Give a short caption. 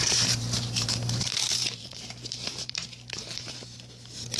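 A homemade paper card pack being torn open by hand.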